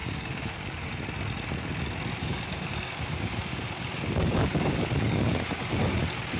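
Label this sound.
tractor engine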